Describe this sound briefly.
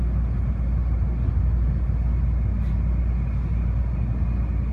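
Cabin noise inside the Incheon Airport maglev train running along its elevated guideway: a steady low rumble with an even hiss over it, unbroken by any regular clicks or knocks.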